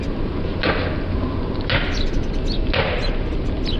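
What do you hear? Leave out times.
Halved pomegranates struck on the skin with a wooden spoon to knock out the arils.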